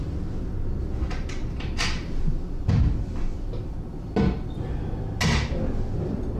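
Wooden sideboard cupboard being opened and shut: four knocks and clunks a second or so apart, the loudest about two and a half and five seconds in.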